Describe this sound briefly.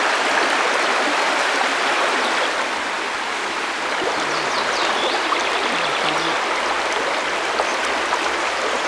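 Mountain river running fast over stones in shallow riffles.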